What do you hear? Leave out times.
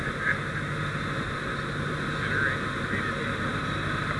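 Steady low hum of idling diesel fire apparatus engines, continuous and even in level.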